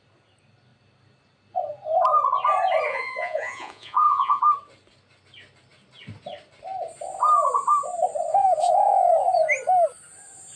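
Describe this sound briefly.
Spotted doves cooing in repeated phrases, bout after bout with short pauses between, and thin chirps of smaller birds among them.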